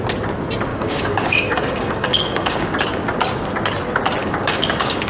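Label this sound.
table tennis ball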